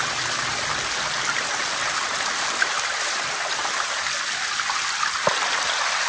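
Water running down the rock inside a cave like a small waterfall: a steady, even rush.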